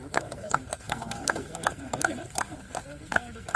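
Sharp clicks in a steady, even beat, close to three a second, over faint voices.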